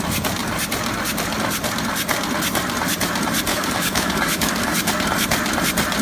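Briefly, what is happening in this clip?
Müller Martini Ventura book-sewing machine running, its sewing station making a rapid, even clatter of mechanical clicks over a steady hum.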